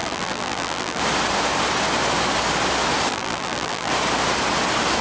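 Steady, even hiss with no distinct sounds over it.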